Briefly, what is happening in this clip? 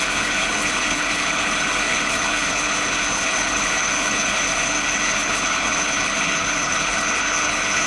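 Metal lathe running steadily while dry-machining a bushing, its spindle and gearing giving a steady hum with several held tones.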